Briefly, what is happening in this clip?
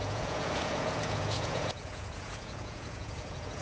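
Nissan Patrol TB48's 4.8-litre straight-six petrol engine running at idle, faint and steady.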